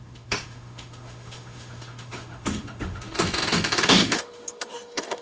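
Ratchet wrench working a fastener on a UTV's rear suspension. A single sharp clank about half a second in, then a burst of rapid ratchet clicking for about a second and a half, and a few scattered clicks near the end.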